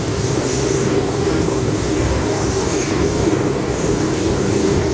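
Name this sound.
mechanical rumble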